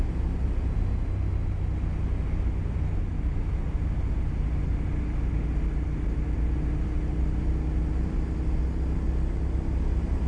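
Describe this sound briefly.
Royal Enfield 650 parallel-twin motorcycle engine running steadily at highway cruising speed, with wind rushing over the microphone.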